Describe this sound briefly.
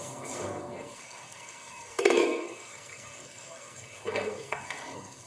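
Kitchen utensils clattering: a few sharp knocks of dishes and spoons against the pan.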